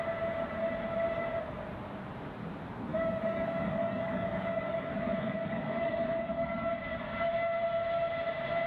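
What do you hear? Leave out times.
Steam locomotive whistle sounding at a steady pitch in three blasts.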